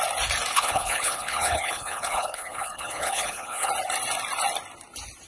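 Hands swishing and rubbing freshwater snails in water in a metal pot, washing them; the splashing goes on steadily and stops about four and a half seconds in.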